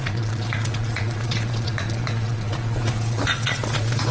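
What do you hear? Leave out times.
Pork neck bones dropping into a hot stainless steel pan and sizzling loudly, with two knocks as pieces land. After a quiet stretch the meat sizzles steadily as it sears, and later the sizzle crackles and pops as chopped onion is stirred in with a spatula.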